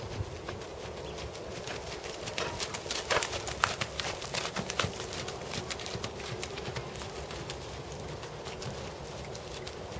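Hoofbeats of a Percheron/Thoroughbred horse trotting on sandy arena footing, with irregular sharp clicks that are thickest and loudest in the middle of the stretch.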